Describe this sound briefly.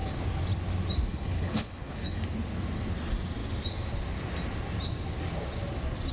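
Winter outdoor ambience: a steady low background rumble.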